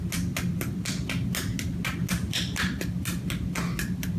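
Hands patting and slapping soft clay, a steady run of sharp slaps at about four a second that stops near the end.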